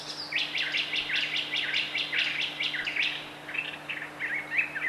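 A songbird singing a fast run of short chirping notes, high-pitched at first and then stepping down lower, over a faint steady low hum.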